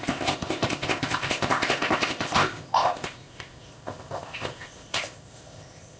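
A deck of tarot cards shuffled by hand, a rapid patter of card edges for about three and a half seconds, then two cards slapping down onto the surface in quick succession. After that, a few light taps as the cards are slid into place.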